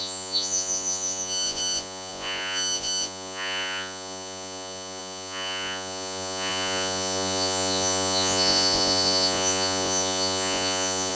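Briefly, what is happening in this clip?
Birds calling in open countryside.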